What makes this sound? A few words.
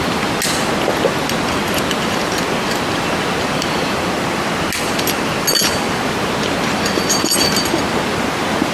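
gear handling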